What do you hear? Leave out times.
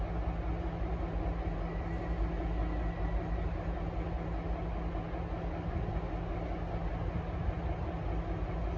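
Diesel locomotive engines giving a steady low rumble with a hum.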